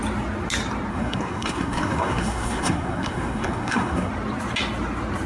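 Hands going through a packed suitcase, rustling cloth and tissue and handling a small box, with a handful of sharp clicks and taps over a steady low hum.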